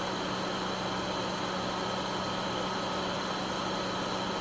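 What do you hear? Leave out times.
Steady background hiss with a low, even hum and nothing else: room tone.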